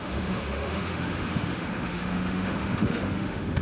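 A car running on the road: a steady engine hum with low rumble that comes up about a third of a second in and holds.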